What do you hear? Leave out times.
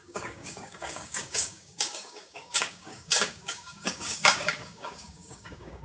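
Paper planner pages and a sticker sheet being handled, with stickers peeled off and pressed down: an irregular series of crinkles, scratches and taps.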